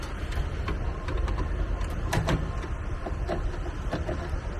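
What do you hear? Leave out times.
Hand screwdriver driving screws into the plastic cover of an RV converter/charger panel: small ticks and scrapes.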